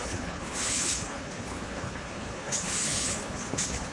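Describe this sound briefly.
Moving NJ Transit commuter train heard from inside the passenger car: a steady rumble of wheels on the rails.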